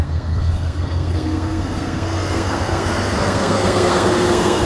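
A road vehicle passing close by: its noise builds for about five seconds, then falls away with a drop in pitch as it goes past.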